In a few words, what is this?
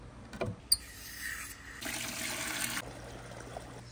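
pouring water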